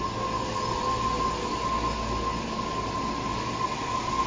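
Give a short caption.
Tobu 60000 series electric train pulling in along the platform and slowing, with a low rumble of wheels and running gear.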